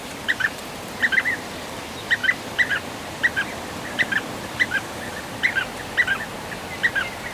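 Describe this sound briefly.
European bee-eater calling.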